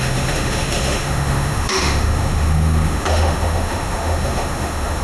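Small metal parts and a hand tool clicking against a transmission valve body as a bolt is set in place, with one sharp metallic clack about one and a half seconds in and a softer knock a second and a half later.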